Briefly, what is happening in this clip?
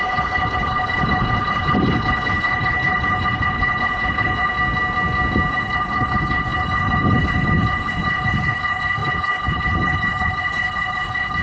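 Dutch level-crossing warning bells ringing without a break, a steady high ringing made of several tones, as the crossing's half-barriers lower and stay down. Irregular low rumbles sound underneath.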